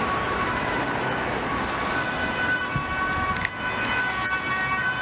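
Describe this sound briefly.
Ambulance two-tone siren alternating between a high and a low note as the ambulance approaches and passes.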